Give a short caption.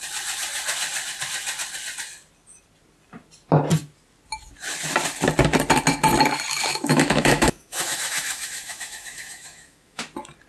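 Wire balloon whisk beating egg whites in a glass bowl.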